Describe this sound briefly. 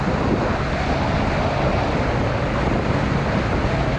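Heavy wind buffeting on the microphone over the steady drone of a scooter engine cruising at speed.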